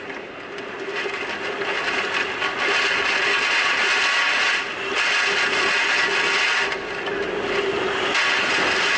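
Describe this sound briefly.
Typhoon wind and driving rain.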